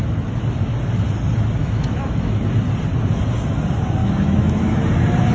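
Steady low rumble of vehicle engines and road traffic.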